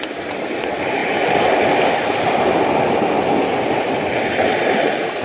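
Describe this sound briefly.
Small sea waves breaking and washing up a beach.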